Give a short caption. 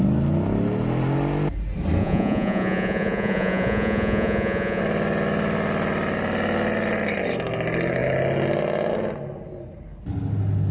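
Pickup truck engines revved hard during burnouts, pitch sweeping up and down, with the rear tires squealing as they spin.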